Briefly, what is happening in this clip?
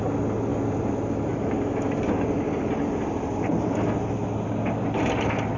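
Truck-mounted borewell drilling rig running steadily, its engine note constant, with scattered metallic knocks from drill rods being handled.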